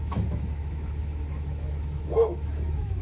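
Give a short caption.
Leach 2R-III rear-loader garbage truck's CNG engine idling steadily, with sharp knocks and clanks of trash and metal scattered throughout.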